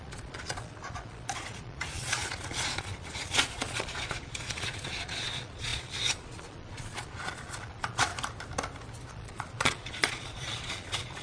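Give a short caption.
Paper bills and a cash envelope rustling and crinkling as the cash is taken out and slid into a new envelope in a ring binder, with many small taps and clicks throughout.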